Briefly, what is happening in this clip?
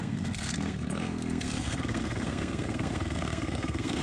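Off-road dirt bike engine running through the gears, its revs rising and falling with the throttle, with frequent knocks and clatter from rough ground.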